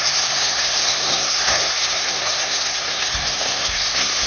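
Hot tomato-onion masala in a pan sizzling as coconut milk is poured in, the hiss growing louder as the milk hits. A wooden spatula then stirs it, giving a few soft knocks in the second half.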